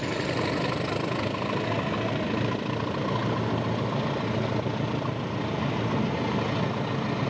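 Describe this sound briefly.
A passenger train running past: the coaches' wheels rolling over the rails, steady and loud.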